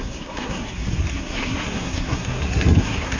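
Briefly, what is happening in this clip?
Mountain bike on a dirt singletrack: a continuous rumble of tyres and riding noise with rattles and knocks.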